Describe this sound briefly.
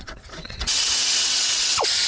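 Light clicks and knocks of a bolt and parts being handled.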